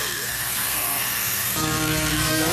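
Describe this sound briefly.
Air-powered grinder with a small abrasive disc whining on sheet metal, its pitch wavering up and down as it bears on and eases off the metal.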